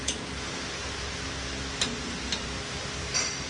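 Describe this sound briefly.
Irregular metallic clicks and clinks as the orange clamping lever handles on a bubble remover's round metal door are turned and tightened to seal it, over a steady hum.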